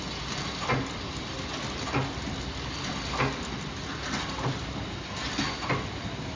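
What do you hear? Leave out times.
Horizontal flow-wrap packing machine running while it wraps pancakes.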